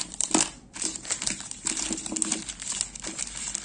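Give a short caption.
Plastic cookie wrappers crinkling as hands pick up and shuffle a pile of small packets, in irregular bursts with short pauses between them.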